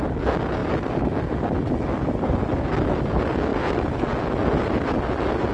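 Wind rushing steadily over the microphone of a motor scooter riding along a road, with the scooter's running and road noise underneath.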